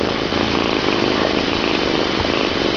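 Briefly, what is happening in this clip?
Persian kitten purring steadily.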